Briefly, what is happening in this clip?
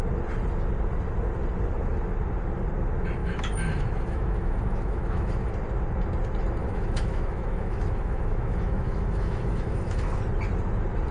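Train running at steady speed: a constant low rumble with a few faint clicks and knocks.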